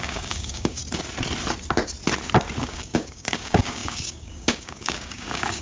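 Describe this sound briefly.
Dyed, glitter-coated blocks of reformed gym chalk crushed, crumbled and snapped apart by hand: a dense, continuous run of crisp crunching with many sharp little cracks.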